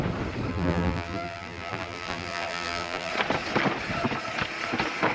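Mountain bike (a 2017 Specialized Enduro 29er) rolling fast down a dirt trail: tyre noise over dirt and rocks, with the bike rattling and knocking over bumps. A faint steady hum runs through the middle.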